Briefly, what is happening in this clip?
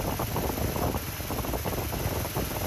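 Honda XR100R's air-cooled single-cylinder four-stroke engine idling steadily, heard close to the cylinder head. The owner puts the noise it makes down to the valve adjustment.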